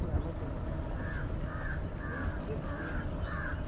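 A crow cawing over and over, about two caws a second, starting about a second in, over a steady low rumble.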